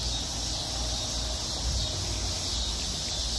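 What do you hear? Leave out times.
Steady high-pitched drone of insects chirping in the background, with a low steady rumble underneath.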